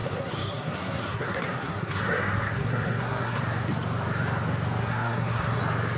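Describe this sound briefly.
Wild birds calling.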